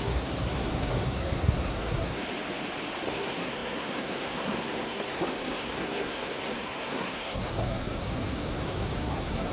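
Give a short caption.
Waterfall's steady rush of falling water, heard close to the fall.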